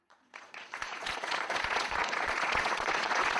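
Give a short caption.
Audience applauding.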